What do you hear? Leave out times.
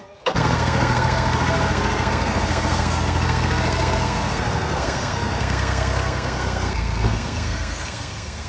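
Diesel tractor engine running steadily while its trolley tips a load of sand.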